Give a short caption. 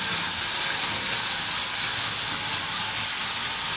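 Märklin V 160 'Lollo' HO model diesel locomotive pulling its coaches around the layout on metal track: a steady rolling hiss of wheels on the rails.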